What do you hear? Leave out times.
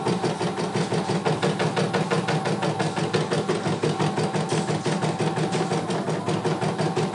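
CNY E900 computerized embroidery machine stitching a design.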